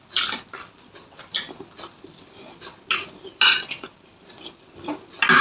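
Close-up chewing of a mouthful of rice and beans, with short clicks and scrapes of a metal spoon in a glass dish; the loudest comes about five seconds in, as the spoon scoops food.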